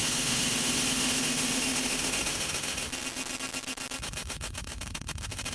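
Harsh, heavily distorted wall of noise at full level, made of many copies of one sound clip stacked on top of each other, with a steady buzzing tone running through it.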